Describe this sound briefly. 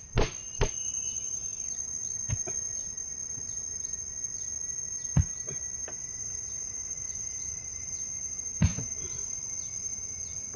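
A hammer driving small nails.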